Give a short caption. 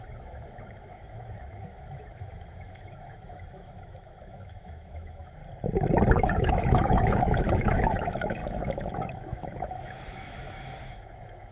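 Scuba regulator breathing heard underwater.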